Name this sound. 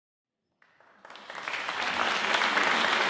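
applause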